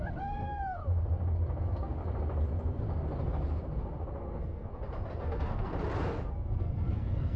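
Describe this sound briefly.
Expedition Everest roller coaster train running along its track with a steady rumble from its wheels.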